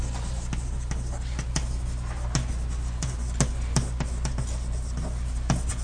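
Chalk writing on a blackboard: faint, irregular taps and scrapes, a few per second, as a word is chalked. A steady low hum lies underneath.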